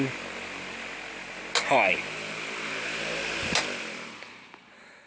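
Electric pedestal fan running with a steady whir and hiss. Three sharp clicks come about two seconds apart, and after the last one the whir dies away to silence.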